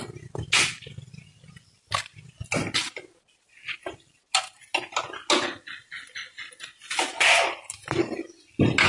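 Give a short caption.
Irregular clicks and clacks of an embroidery machine head's needle-bar mechanism being worked by hand, with a few short voice-like sounds.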